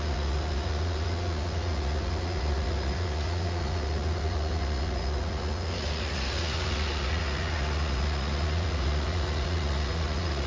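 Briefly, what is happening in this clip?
ESCO PM III 1530 abrasive-wire CNC profile saw running as it cuts a dense polyisocyanurate (PIR) foam block: a steady machine hum with a low drone and a few steady tones.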